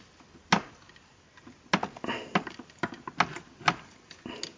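Light clicks and taps of plastic parts as the opened JBL Go 2 speaker's housing and internals are handled: one sharp click near the start, then a run of quick, irregular clicks from about two seconds in.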